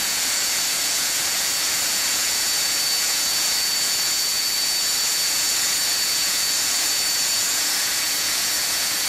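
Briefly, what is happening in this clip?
Handley Page Victor K2's Rolls-Royce Conway turbofan engines running on a ground run: a loud, steady jet rush with a steady high-pitched whine over it.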